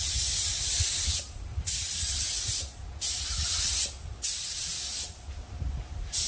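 Gravity-feed spray gun spraying urethane automotive clear coat. The air hiss comes in five trigger pulls of about one to one and a half seconds each, starting and stopping sharply, over a steady low rumble.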